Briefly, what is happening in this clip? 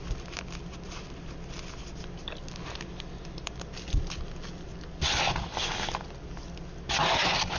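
Hands crushing and rubbing reformed gym chalk in a bowl of chalk powder.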